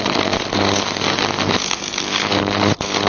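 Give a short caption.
High-voltage arc of a Portazap 4400 wasp zapper buzzing and crackling as it burns through a paper wasp's body, with a steady mains hum in the buzz.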